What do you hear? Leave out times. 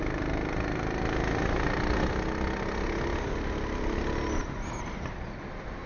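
Four-stroke indoor rental kart engines running, the nearest engine's note climbing and dropping again and again as the kart accelerates and slows around the track.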